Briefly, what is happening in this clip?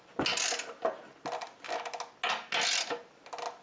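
Hand socket ratchet clicking in repeated short bursts, one per back-and-forth stroke, as it snugs the valve cover bolts on a Kohler SH265 small engine.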